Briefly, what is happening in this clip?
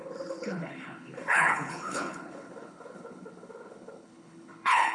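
Boston Terrier puppy barking in short sharp barks.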